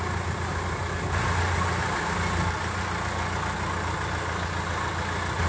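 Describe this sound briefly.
Long-tail boat engine running at a steady speed, a constant low drone, with wind and water noise around it.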